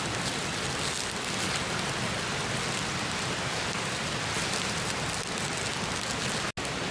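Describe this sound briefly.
Steady, even outdoor hiss with a few small ticks and knocks scattered through it.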